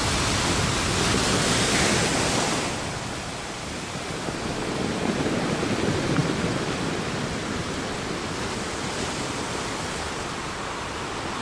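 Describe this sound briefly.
Sea surf surging and breaking over rocks.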